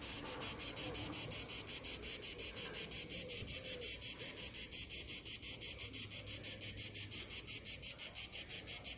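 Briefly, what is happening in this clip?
Crickets chirping in a steady, fast pulsing trill.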